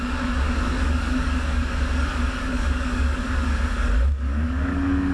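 Atol 650 amphibious light aircraft's engine and propeller droning steadily as its hull runs across the water, with the rush of spray and heavy wind rumble on the wing-mounted microphone. Near the end the sound dips briefly and the engine tone comes back slightly higher and steadier.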